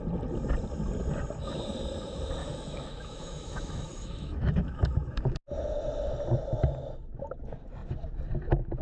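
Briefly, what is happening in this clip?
Slow scuba breathing through a demand regulator underwater: a long hiss as each breath is drawn.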